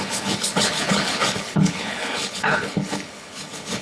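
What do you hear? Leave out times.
Santoku knife sawing through the rind of skin-on pork belly on a bamboo cutting board, cutting the skin away from the fat, with rubbing, scraping strokes.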